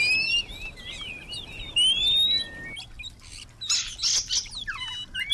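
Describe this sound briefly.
Female oriental magpie-robin (kacer) calling, a call that stirs males to sing.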